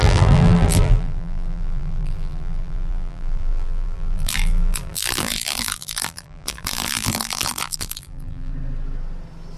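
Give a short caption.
A car tyre rolling slowly over plastic toys and small household objects, crushing them with many sharp cracks and crunches of breaking plastic, over the steady low hum of the car's engine. It opens with a short, loud rushing burst.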